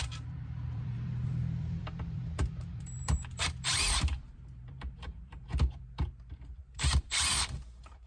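Small Milwaukee cordless screwdriver running in short spells, backing out two Phillips screws from console trim.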